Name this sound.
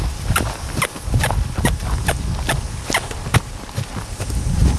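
footsteps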